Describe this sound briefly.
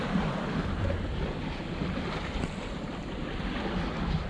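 Wind buffeting the microphone over the rush of sea water and waves along a small sailing fishing boat under way.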